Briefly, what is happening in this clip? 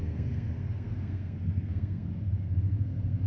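Engines of vintage open two-seater racing cars running as they drive past one after another.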